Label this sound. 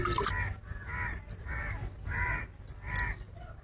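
crow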